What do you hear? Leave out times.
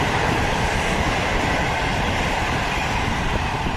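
EP07 electric locomotive hauling a train of passenger coaches past.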